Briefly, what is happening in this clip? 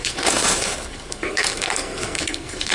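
Plastic fishing-lure packaging crinkling and clicking in short, irregular bursts as packages are handled and set down on a tabletop.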